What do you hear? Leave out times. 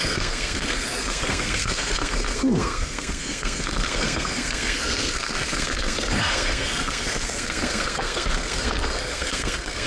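Full-suspension mountain bike rolling down a rough dirt trail: continuous clattering and rattling from the chain, frame and suspension, with ticking from the rear hub and tyre noise.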